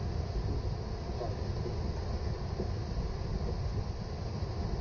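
Steady low rumble with a hiss in the flight deck of a Boeing 777 taxiing on the ground.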